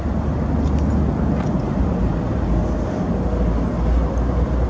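Steady low outdoor rumble of wind buffeting the microphone, with distant city traffic.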